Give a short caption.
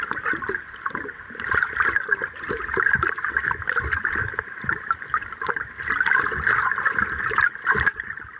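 Underwater sound picked up by an action camera in its waterproof housing resting on a lake bed: a steady muffled hiss of water with irregular crackles and low knocks against the housing.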